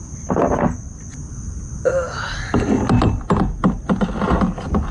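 A run of irregular knocks and clicks, one short burst under a second in and a dense cluster in the last three seconds, over a steady high-pitched hum.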